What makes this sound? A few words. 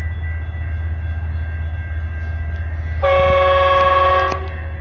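train horn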